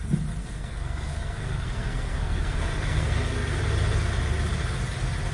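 A low, steady background rumble with no speech, swelling a little in the middle and easing off again.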